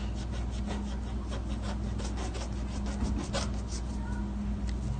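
Pencil eraser rubbing back and forth on a paper worksheet in a run of quick, faint scratchy strokes that die away after about three and a half seconds.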